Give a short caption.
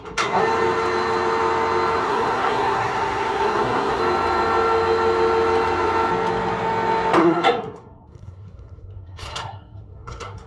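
Electric winch motor of a homemade elevator running with a steady hum as it hauls the car up the shaft.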